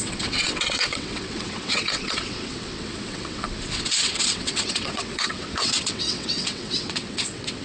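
Aluminium foil crinkling and rustling under hands as a marinated mackerel is laid on it, with irregular sharp crackles.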